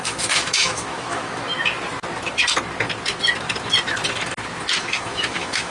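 Irregular metallic clicks and clinks of an electric motor and its pulley being handled and set against a cast-iron worm gearbox, with a few sharper knocks about half a second in and again past the middle.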